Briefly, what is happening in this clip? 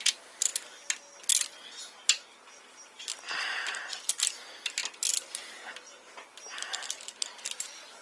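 Hand ratchet clicking and steel tools clinking as the 12 mm connecting-rod cap bolts on a VW VR6 short block are broken loose and run out, in irregular bursts of clicks.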